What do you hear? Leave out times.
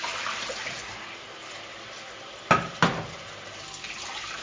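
Kitchen tap running into a stainless-steel sink, filling a metal pot with water.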